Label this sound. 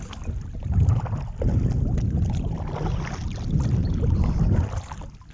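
kayak paddle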